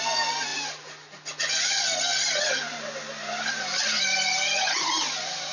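Micro FPV quadcopter's motors and propellers whining, the pitch rising and falling with the throttle, over a steady electrical hum, with several bursts of hiss.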